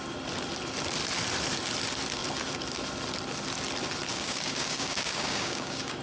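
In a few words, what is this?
plastic bag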